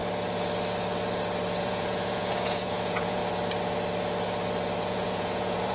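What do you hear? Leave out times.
Sharp metal taps as a tool knocks a ringed piston down into the cylinder bore of a 1939 Farmall F-20 engine, working the piston rings past the bore's edge.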